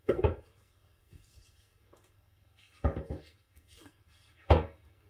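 Three dull knocks, the loudest near the end: a wooden-framed stretched canvas bumping on the table as it is tilted and set down by hand.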